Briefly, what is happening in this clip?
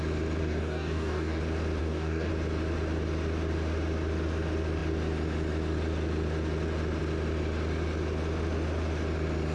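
John Deere 1025R compact tractor's three-cylinder diesel engine running steadily at an unchanging speed.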